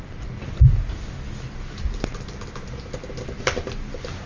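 Computer keyboard typing: faint, scattered key clicks as a short placeholder word is typed. There is one low thump about a second in.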